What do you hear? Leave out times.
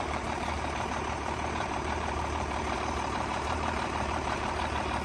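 2000 Cummins N14 red top inline-six turbo diesel in a heavy truck, idling steadily, heard close up beside the engine.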